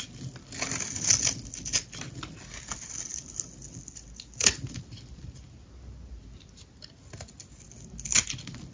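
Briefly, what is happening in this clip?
Dry soap being cut and crumbled by hand: crisp, crackling strokes that come in irregular bursts with sharp clicks between them.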